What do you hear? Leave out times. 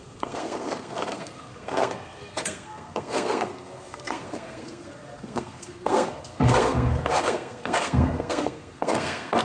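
Knife blade scraping chopped milk chocolate off a plastic cutting board into a saucepan, in a series of irregular scraping strokes.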